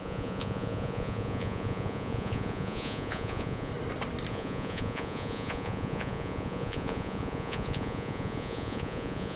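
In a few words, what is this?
car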